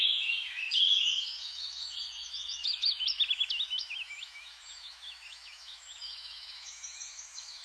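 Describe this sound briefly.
Several songbirds singing at once in woodland, overlapping chirps and rapid trills.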